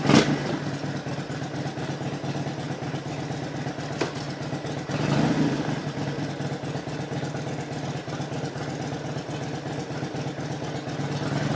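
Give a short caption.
Harley-Davidson Road Glide's V-twin engine idling.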